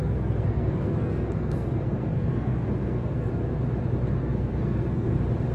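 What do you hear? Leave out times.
Truck engine and road noise heard from inside the cab at steady motorway speed: a continuous low drone.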